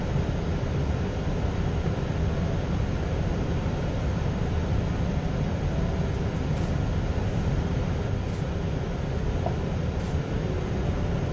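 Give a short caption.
Steady flight-deck noise of an Airbus A320 on approach.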